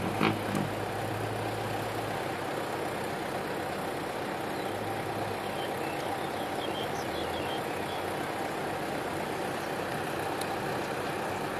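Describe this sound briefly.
Diesel engine of a six-wheel dump truck running steadily as the truck moves down into a dug pit.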